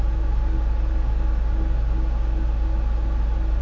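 Steady low hum with a faint higher tone above it, and a brief low thump at the very start.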